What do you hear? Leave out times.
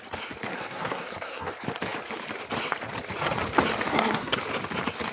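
Mountain bike clattering down a rocky trail: tyres crunching over loose stones and dry leaves, with frequent sharp knocks and rattles as the bike bounces over rocks.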